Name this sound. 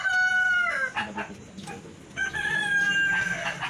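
rooster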